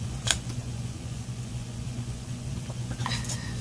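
A steady low hum, with one sharp click about half a second in and a few faint small clicks and a tap near the end.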